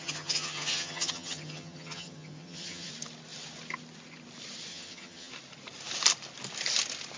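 A person biting into and chewing a toasted ham and Swiss sandwich, with faint small crunches and clicks and a few louder bites near the end, over a faint steady low hum.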